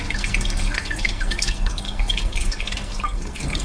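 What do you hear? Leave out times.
Aquarium water dripping and trickling in an irregular patter, over a steady low hum.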